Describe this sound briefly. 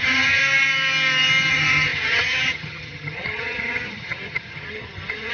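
Ski-Doo Freeride 800's two-stroke twin engine revving up and down again and again under throttle while the sled ploughs through deep powder snow.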